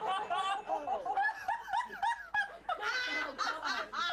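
People laughing: a steady run of short, high-pitched laughing bursts.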